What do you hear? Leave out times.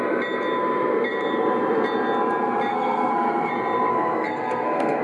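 O gauge model train running past.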